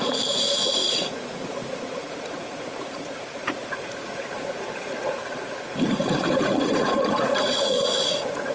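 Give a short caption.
Scuba diver breathing through a regulator underwater, heard close.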